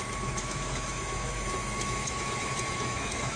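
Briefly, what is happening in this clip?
KitchenAid Classic stand mixer running steadily, its motor giving a constant hum and whine as it beats a thick butter-based chocolate frosting in the steel bowl.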